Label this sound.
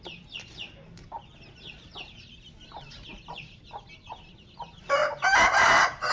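rooster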